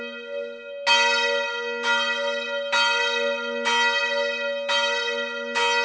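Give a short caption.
Bronze church bells cast in 1950 by Junker of Brilon start swinging and ringing one after another, recorded close up inside the bell tower.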